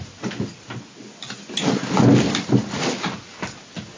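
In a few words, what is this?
eating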